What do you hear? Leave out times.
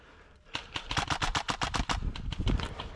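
Airsoft electric gun (a custom Paragon Armory AEG) firing on full auto.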